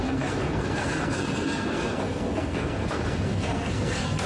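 Passenger train running on the rails, heard from inside the carriage: a steady rumble with irregular clickety-clack knocks from the wheels over the track, and one sharp knock near the end.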